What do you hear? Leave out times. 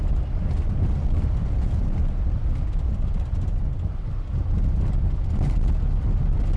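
Cabin sound of a 1984 Daihatsu Hijet 1000 driving along: its small three-cylinder engine running under road and wind noise, a steady low rumble.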